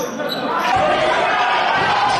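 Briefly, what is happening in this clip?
Game sound from a basketball court in a large gym: a ball dribbling on the hardwood floor amid indistinct voices of players and spectators.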